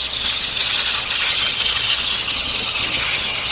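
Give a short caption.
Steam-cleaning (hot water extraction) machine running steadily, its upholstery hand tool hissing with spray and suction as it is drawn over a fabric cushion in strokes.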